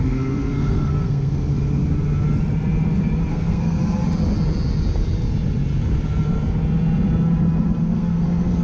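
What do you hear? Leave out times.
Racing go-kart engine heard from on board, its pitch climbing slowly along the straights and dropping quickly as it backs off for corners, several times over. A steady rushing hiss runs underneath.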